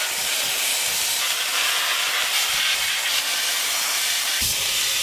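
Dry sandblaster nozzle blasting steel hull plate: a steady hiss of compressed air and abrasive grit, stripping rust and paint back to clean bare metal to prepare the join for welding.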